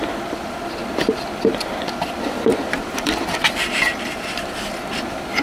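Irregular sharp clicks and knocks with some rubbing and scraping: hands and tools working a loudspeaker loose from an old valve radio's metal chassis. The loudest knock comes about two and a half seconds in.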